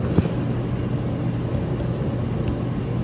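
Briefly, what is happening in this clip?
Steady low hum of a quiet room.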